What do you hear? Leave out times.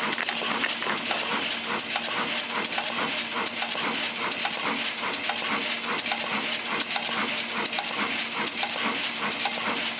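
SMD pick-and-place machine running: rapid, irregular clicking from the placement head and feeders over a steady hum and hiss.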